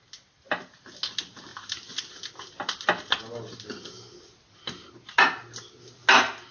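A wooden spoon stirring a thick paste of honey, turmeric and ground cardamom in a glass bowl: scattered taps and scrapes of the spoon against the glass, with two louder knocks in the second half.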